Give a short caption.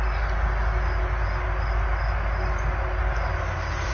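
Outdoor ambience.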